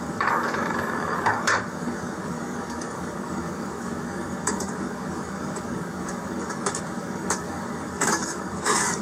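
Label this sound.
hand tools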